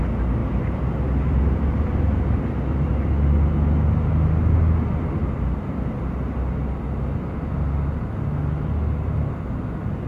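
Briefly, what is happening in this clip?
Low, steady engine rumble of distant motor traffic.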